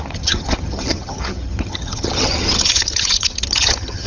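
Thin plastic wrapper being peeled off a crab stick, crinkling in a quick run of crackles starting about three seconds in, after a few faint clicks.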